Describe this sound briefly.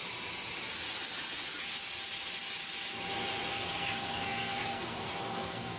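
CNC milling machine cutting a metal part.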